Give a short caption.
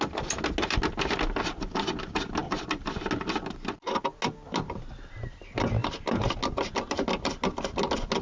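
Rapid plastic clicking and scraping as a tool works at dashboard trim and cable connectors to unclip them. It comes in two runs with a short pause between.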